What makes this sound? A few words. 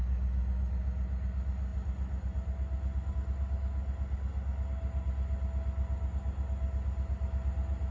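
train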